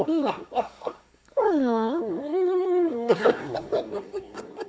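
Dachshund whining in one long cry that falls in pitch and then wobbles rapidly up and down as the dog is shaken, an accordion-like warble. People laughing before and after it.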